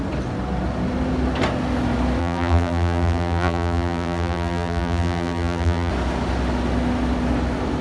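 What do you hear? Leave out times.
Caterpillar tracked excavator's diesel engine running steadily as it works, with a humming tone that steps up and down in pitch and scattered sharp knocks and clanks.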